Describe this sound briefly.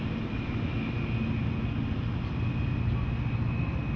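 The 220 hp MerCruiser 5.0L V8 sterndrive of a Bayliner 215 bowrider running under way. It makes a steady drone with a faint high whine above it, over a hiss of wind and water.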